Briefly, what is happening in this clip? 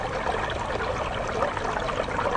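Flowing water of a clear river heard through a submerged GoPro: a steady rush with many small bubbling crackles.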